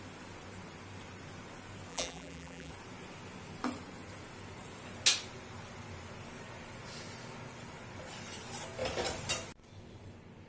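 Steel spatula clinking and scraping against a stainless steel bowl and pan while cooked vegetables are served: three sharp clinks a second or two apart, the third the loudest, then a few lighter knocks near the end.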